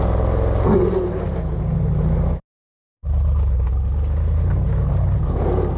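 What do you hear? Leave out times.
Range Rover Sport engine revving off-road, its pitch rising and falling in several runs as the SUV works through mud and up a rocky slope.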